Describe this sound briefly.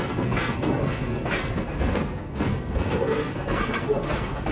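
New York City Subway 7 train of R188 cars rolling past on elevated track, its wheels clicking over the rail joints in a quick, uneven rhythm over a continuous rumble.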